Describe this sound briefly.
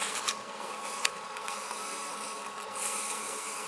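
Plastic poly pellets poured from a cup through a funnel into a sock, a steady rustling pour with a few light ticks, after fabric rubbing as the filled sock is squeezed and handled.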